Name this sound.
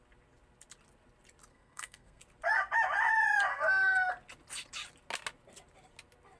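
rooster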